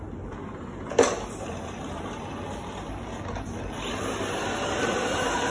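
iLife V55 Pro robot vacuum running, its suction motor and spinning side brushes making a steady whir that grows louder from about three and a half seconds in. A single sharp knock about a second in.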